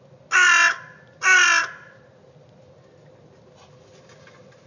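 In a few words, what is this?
crow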